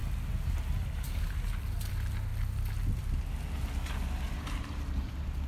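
Wind buffeting the microphone as a heavy, wavering low rumble, over city street ambience with a few faint clicks.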